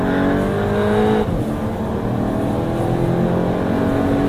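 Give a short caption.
VW Golf GTI Mk8's 2.0-litre turbocharged four-cylinder engine at full throttle, accelerating hard from a standstill to over 200 km/h. Its pitch climbs through each gear and drops back at every upshift.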